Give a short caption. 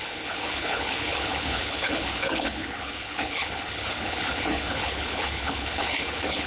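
Oil sizzling steadily in an aluminium pan on a gas flame, with a spatula stirring and scraping against the pan in short, irregular clicks and knocks.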